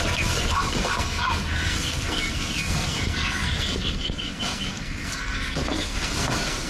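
Small birds chirping in quick, repeated short calls over the rustle of chopped green fodder being gathered up in a cloth sheet, with a couple of sharp knocks, one about four seconds in and one about seven.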